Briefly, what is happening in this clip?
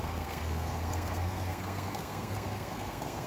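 Rain and gusting wind.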